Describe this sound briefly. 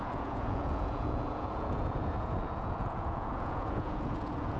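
Wind rushing and buffeting over a head- or body-mounted action camera while riding a VSETT 11+ electric scooter at speed, a steady loud rumble. Under it runs a faint whine from the scooter's hub motors that rises and falls gently with speed.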